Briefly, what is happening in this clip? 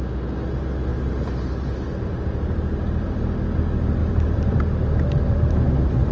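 Car heard from inside the cabin while driving.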